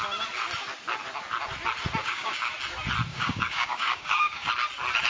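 A flock of flamingos calling, many short honking calls overlapping one another without a break.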